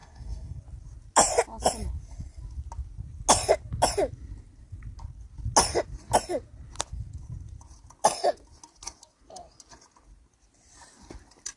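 A person coughing in short bouts, mostly pairs of harsh coughs, about every two seconds through the first half, over a low rumble; after that only faint sounds.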